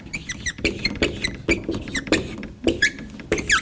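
Dry-wipe marker squeaking and tapping on a whiteboard as lines and numbers are written: many short squeaky strokes, some with a quick rise or fall in pitch.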